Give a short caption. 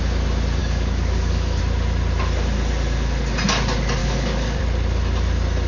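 Backhoe loader's engine running steadily under working load as the hydraulic arm digs out and shoves over a lemon tree.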